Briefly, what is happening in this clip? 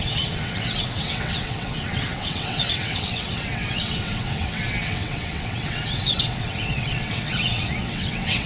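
Wild birds chirping and calling from the trees, many short chirps with a lower falling call in between, over a steady high-pitched drone.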